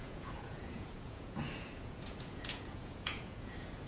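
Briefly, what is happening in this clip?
Boiled crawfish shell cracking and crackling as it is peeled by hand: a string of faint, separate clicks and snaps.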